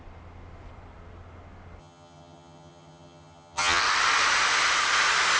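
Ingco AG710382 electric angle grinder with a 4-inch velcro sanding pad switched on about four seconds in, starting abruptly and running at full speed with a loud, steady high-pitched whine.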